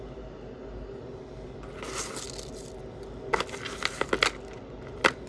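Small metal jewelry pieces clinking and clicking as they are handled and rummaged through. There is a brief rustle about two seconds in, then a quick cluster of clicks and one sharp click near the end.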